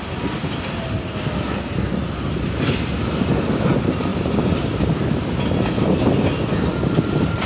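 Loaded freight hopper wagons of a coal train rolling past on the rails: a steady rumble of wheels on track that swells in the middle, with a few sharp clicks of wheels over rail joints and a faint thin whine coming in near the end.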